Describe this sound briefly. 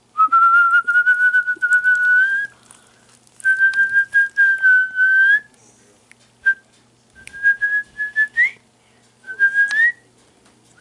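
A person whistling to call a resting dog.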